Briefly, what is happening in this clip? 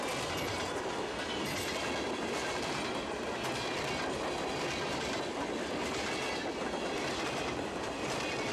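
Norfolk Southern freight train's covered hoppers and boxcars rolling past close by. Steel wheels make a steady, loud rumble on the rails, with a repeated clickety-clack as the wheel sets cross the rail joints.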